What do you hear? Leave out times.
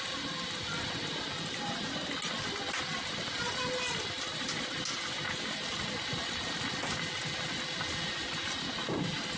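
Pork afritada stew cooking in a metal pot with a faint, steady sizzle.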